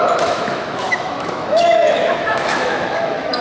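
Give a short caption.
Badminton doubles rally: rackets strike the shuttlecock again and again in sharp cracks that echo in a large hall, with players' voices calling in between.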